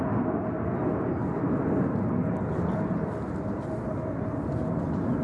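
Five F-15J Eagle fighter jets passing overhead in formation, their twin turbofan engines making a loud, steady rumble with a thin steady whine over it. The sound cuts off abruptly near the end.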